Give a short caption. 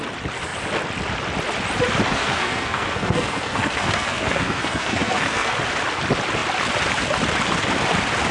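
Wind buffeting the microphone over the rush of water along a Weta trimaran's hull and ama as it sails fast through chop, with frequent short splashes and slaps of water.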